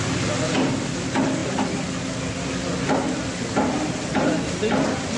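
Whole chickens deep-frying in a large steel wok of hot oil, a steady sizzle, while a long-handled metal spatula stirs them. Repeated sharp knocks of the metal spatula against the wok, about seven spread irregularly through the sizzle.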